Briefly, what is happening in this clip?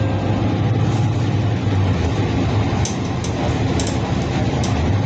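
Inside a moving city bus: steady low engine drone and road noise.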